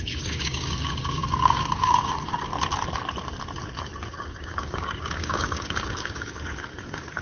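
Coffee poured in a steady stream from a French press into an enamel camp mug, faintly, with the sound of the cup filling.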